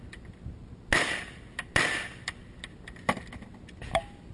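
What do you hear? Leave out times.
Pistol shots fired in quick strings of pairs and short bursts, with pauses between as the shooter moves between shooting positions at a practical-shooting stage.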